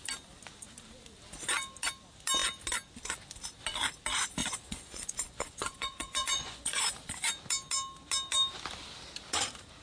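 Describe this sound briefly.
Noodles and bean sprouts sizzling in a hot wok over a campfire, stirred and tossed with tongs, with small scrapes and ticks against the pan.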